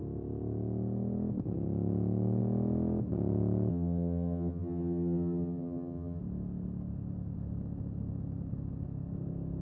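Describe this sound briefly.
KTM 1290 Super Adventure S's V-twin engine, through an aftermarket exhaust, pulls hard through the gears. The pitch climbs and drops back in quick steps at each upshift, with short sharp cracks at the shifts.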